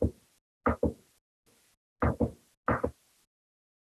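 Four quick double clicks of a computer mouse, each pair of sharp clicks a fraction of a second apart.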